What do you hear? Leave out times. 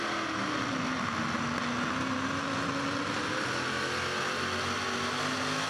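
Mini two-wheel-drive pulling truck's engine run hard under load as it drags a truck-pulling sled, its pitch rising and falling repeatedly through the pull.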